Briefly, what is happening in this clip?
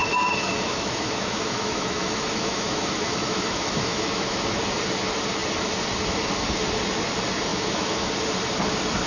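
A steam-hauled train heard from an open carriage window: wheels clattering over the rail joints.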